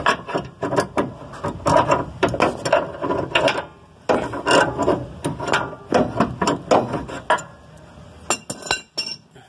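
Stilson pipe wrench working an inner tie rod loose from the steering rack: short metallic clicks and scrapes, about two to three a second, as the jaws bite, turn and slip back. They stop after about seven and a half seconds, and a few sharp clicks follow.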